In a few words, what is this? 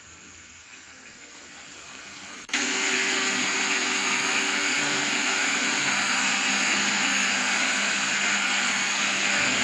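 vacuum pump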